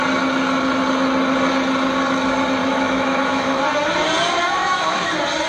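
Two Pro Stock drag motorcycles' engines held at steady revs on the start line, then rising in pitch as they launch about three and a half seconds in. The sound is old VHS footage heard through a TV's speaker.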